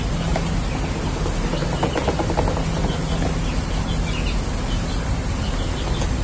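Insects chirring with a steady high-pitched tone, over an even outdoor background with a low hum underneath.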